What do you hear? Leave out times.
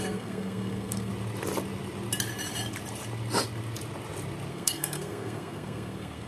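Metal spoon clinking and scraping against a glass bowl while soup is eaten: irregular sharp clinks scattered throughout.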